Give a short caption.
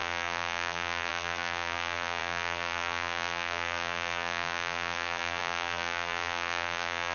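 Steady rain falling on a garden lawn, trees and puddles: an even, unbroken hiss of rain.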